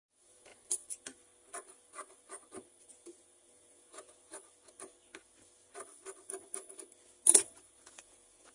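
Batik cotton fabric being handled and smoothed on a sewing machine table: a string of short rustles and soft taps, the loudest about seven and a half seconds in, over a faint steady high whine.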